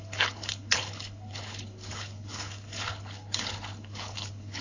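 A fork stirring chopped spinach with feta and yogurt in a glass bowl, giving irregular wet crunching strokes about twice a second.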